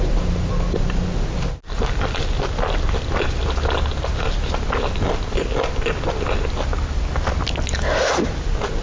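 Close-up mouth sounds of chewing a soft Indian milk sweet: many small wet clicks and smacks, with one louder, longer mouth noise near the end. The sound cuts out briefly about one and a half seconds in.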